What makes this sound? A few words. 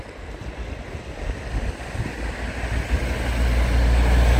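vehicle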